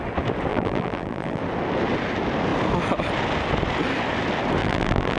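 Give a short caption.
Wind rushing hard over the camera microphone as a tandem paraglider runs off the slope and lifts into flight, a steady, loud buffeting with no letup.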